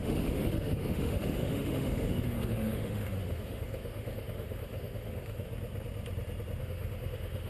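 Sport bike engine running under way, with wind rushing over the mounted camera. About halfway through the engine note falls and the sound drops to a quieter, steady low running as the motorcycle slows to a near stop.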